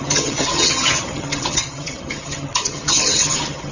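A spoon mixing raw chicken in a thick yogurt-and-spice marinade in a dark metal pot, with irregular scrapes and clicks of the spoon against the pot.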